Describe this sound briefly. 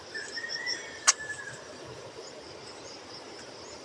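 Insects, crickets among them, trilling steadily in high-pitched chorus in the vegetation.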